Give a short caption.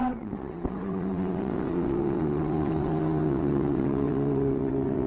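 Kawasaki Ninja H2's supercharged inline-four engine under way.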